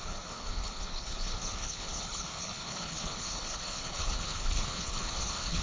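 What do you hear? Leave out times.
Gusty wind buffeting an outdoor nest-camera microphone, an uneven low rumble that swells and falls.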